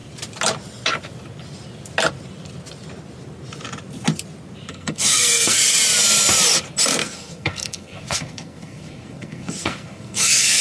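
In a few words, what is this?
cordless drill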